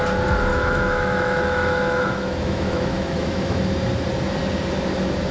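Heller CP 6000 five-axis machining center finish-milling the snail surface of a pump housing with a ball end mill: a steady high cutting whine over the machine's running hum. The whine fades about two seconds in.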